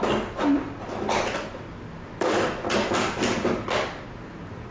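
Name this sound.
makeup containers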